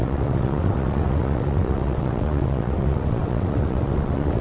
Valdivia, Chili - LCQA AMB PUNTA CURIÑANCO FOREST QUIET SOME BIRDS MS MKH MATRICED
This is a recording of a forest in the Área costera protegida Punta Curiñanco. I used Sennheiser MS microphones (MKH8050 MKH30) and a Sound Devices 633.
Provincia de Valdivia, Región de Los Ríos, Chile, 24 August 2022